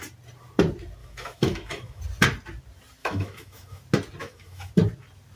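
Footsteps climbing worn wooden stairs, a thud on each tread, seven steps at a steady pace of a little over one a second.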